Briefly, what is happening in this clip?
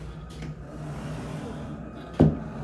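Computerized mat cutter cutting a mat board.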